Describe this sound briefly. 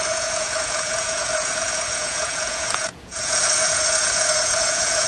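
Fidget spinner whirring steadily on its bearing, a constant hum with one strong tone.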